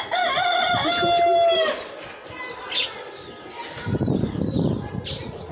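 A rooster crows once, a long held call that ends about one and a half seconds in. Later, leaves and branches rustle briefly as a hand pushes through the foliage.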